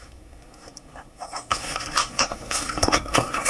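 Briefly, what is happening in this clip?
Light plastic clicks and handling noises from a toy RC car being fitted back together.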